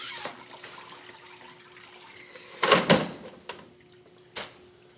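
Mop being wrung out in a mop bucket: water splashing, loudest about three seconds in, with a short sharp knock near the end.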